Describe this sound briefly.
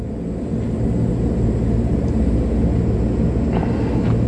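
Refrigerant (Freon) rushing out of the open copper outlet pipe of an air-conditioner condenser coil while the coil is being flushed.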